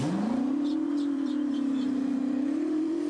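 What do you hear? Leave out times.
Custom V16 twin-turbo engine in a Mack cab-over truck held at high, steady revs during a burnout, the rear tyres spinning.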